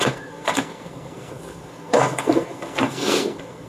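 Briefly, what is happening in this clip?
Stacks of cardstock journaling cards being flipped through and set down in a plastic card organizer box: a series of light clicks and taps.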